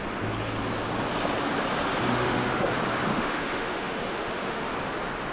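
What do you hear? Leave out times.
Heavy rain pouring down on foliage: a steady, dense rushing hiss with no let-up.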